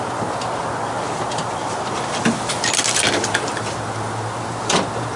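A few sharp metallic clicks and clinks as hand tools and hardware knock against the inside of a pickup's steel tailgate, over a steady low hum.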